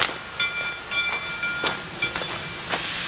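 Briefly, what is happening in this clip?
Steam locomotive approaching from a distance: a steady rushing noise with short high tones coming and going and scattered sharp clicks.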